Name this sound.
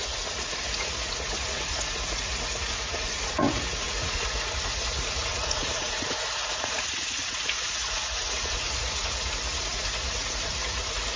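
deep fryer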